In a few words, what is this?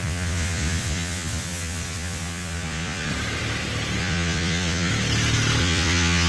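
engine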